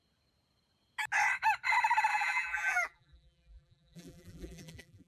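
Red junglefowl rooster crowing once, about half a second in: a loud crow of under two seconds. A faint rustling noise follows near the end.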